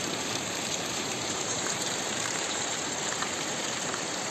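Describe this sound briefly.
Heavy rain pouring down with a steady, dense hiss.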